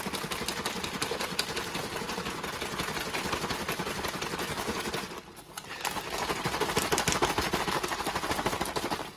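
Plastic ration pouch crinkling and rustling as it is handled and folded shut over its zip seal, a dense run of small crackles with two brief pauses.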